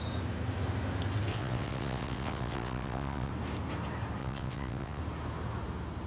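A motor vehicle's engine running steadily at a low pitch, with parking-lot traffic noise around it.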